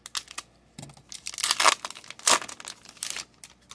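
Hockey card pack wrapper being torn open and crinkled by hand: a run of crinkling, tearing rustles, loudest in the middle.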